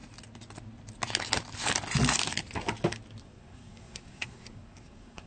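Foil Magic: The Gathering booster pack wrapper crinkling and tearing open, in bursts for about two seconds, then quiet with a few faint clicks as the cards are handled.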